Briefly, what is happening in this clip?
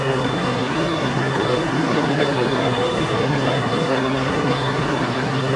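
Steady mechanical hum and hiss of bowling alley room noise, with a constant high faint whine.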